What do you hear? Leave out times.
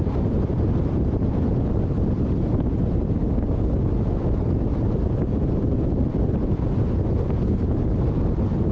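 Steady wind buffeting the microphone of a moving car, mixed with the low rumble of tyres on asphalt.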